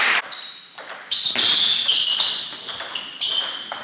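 Table tennis ball knocks: a few sharp clacks of the celluloid/plastic ball on bat and table, some with a short high ping, spaced more than a second apart. A short burst of crowd noise ends about half a second in.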